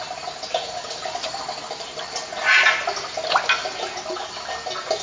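Used engine oil, sludgy after an engine flush, draining into an oil drain pan with irregular dripping and splashing. A louder splash comes about two and a half seconds in.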